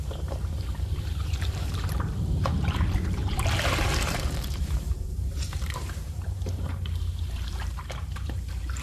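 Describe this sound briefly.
Soapy sponge being rinsed with water: water trickling and dribbling from it, with about four louder gushes as the sponge is squeezed.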